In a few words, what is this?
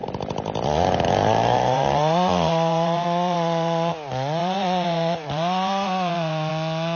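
chainsaw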